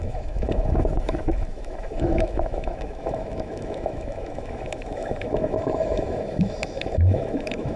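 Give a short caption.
Underwater sound picked up by a submerged camera.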